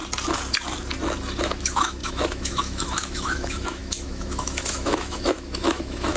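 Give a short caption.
Frosty white ice being bitten and crunched between the teeth, in crisp cracks.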